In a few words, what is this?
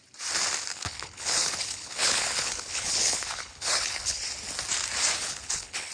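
footsteps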